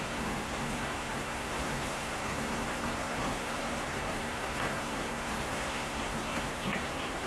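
Steady outdoor hiss with a faint low hum, then near the end a quick run of short, high peeps from the mottled ducklings, about four a second. Two sharp clicks stand out, one past the middle and one just before the end.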